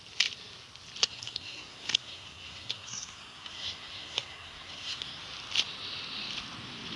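Footsteps on a dirt and gravel path, a short sharp step roughly every second, over a faint steady high hiss.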